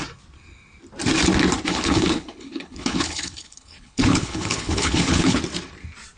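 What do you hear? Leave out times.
Stripped copper windings and small stator coils being handled and moved about in a plastic tub, in about five separate bursts of clatter with short pauses between.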